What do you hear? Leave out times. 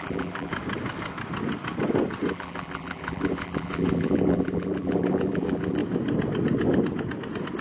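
Two-wheel walking tractor's single-cylinder diesel engine running under load with a fast, even knocking beat as it drags its trailer through deep paddy mud.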